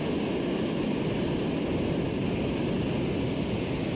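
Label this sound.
waterfall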